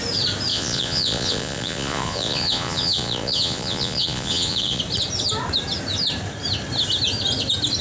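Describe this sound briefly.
A flock of young chicks peeping without pause.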